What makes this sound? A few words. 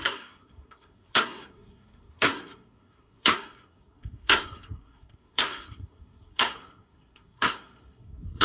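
stepladder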